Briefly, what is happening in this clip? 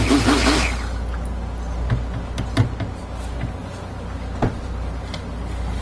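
Handheld stick blender running in short pulses in a jug of soap batter, with a steady whine.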